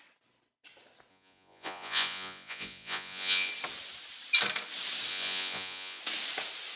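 A door being handled: knocks and a short squeak, followed by a steady rushing noise.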